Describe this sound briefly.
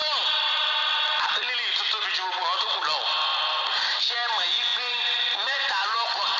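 Continuous speech from a single speaker, thin and tinny with no low end, as if through a radio or small loudspeaker.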